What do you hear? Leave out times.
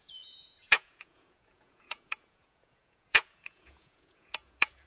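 A cheap shotgun misfiring again and again.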